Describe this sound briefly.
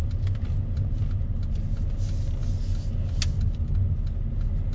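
Steady low rumble of engine and road noise heard from inside a moving car's cabin, with a few faint clicks scattered through it.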